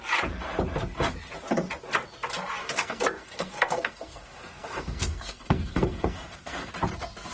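A kitchen tabletop being fitted into a camper van build: a series of irregular knocks and bumps as the piece is handled and set in place.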